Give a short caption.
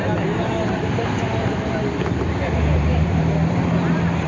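Steady road and engine noise inside a moving vehicle at highway speed. People's voices are talking over it throughout.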